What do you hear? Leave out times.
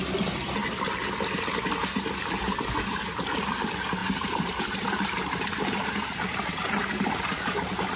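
Hot spring water pouring and splashing steadily into an onsen bath.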